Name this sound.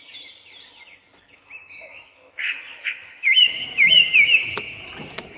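bird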